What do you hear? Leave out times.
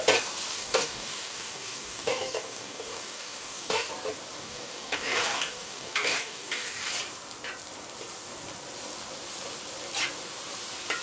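Vegetables, shredded cabbage and carrots, sizzling in a hand-hammered wok.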